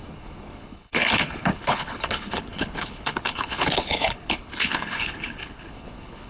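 Folded paper cassette inlay card being refolded in the hands: crisp paper rustling and crackling, starting about half a second in and lasting about four seconds, with the sharpest snaps near the end before it goes quiet.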